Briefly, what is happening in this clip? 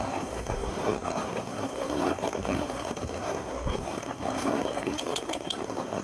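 Steady rustling and crackling noise.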